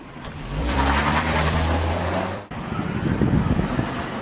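A car engine revving hard with a loud rushing noise as the car accelerates away. It cuts off abruptly about two and a half seconds in, followed by a lower rumble of the car driving off.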